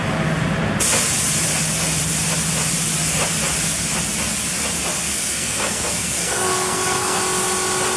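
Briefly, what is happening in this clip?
Air-fed gravity-cup spray gun hissing as it sprays green base-coat paint onto a motorcycle fuel tank, with short breaks where the trigger is let off.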